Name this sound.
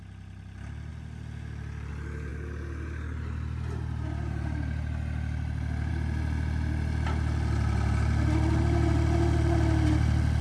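engine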